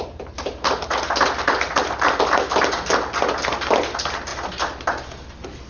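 Small audience applauding, individual claps distinct, building quickly and dying away about five seconds in.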